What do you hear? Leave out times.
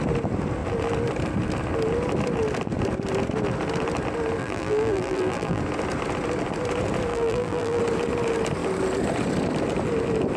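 Wind rushing over the microphone and vehicle noise while riding along a street in traffic, with a wavering tone that shifts in steps throughout.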